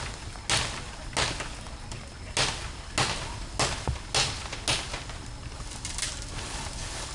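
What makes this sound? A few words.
knife on bamboo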